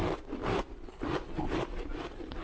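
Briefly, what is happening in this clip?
A mouth chewing soft, powdery ice, close-miked: continuous, dense, irregular crunching as the granular frozen chunks are bitten and ground between the teeth.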